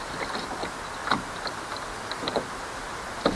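A few light knocks and small clicks, spaced irregularly, from a shad and a smartphone being handled on a small boat's plastic deck.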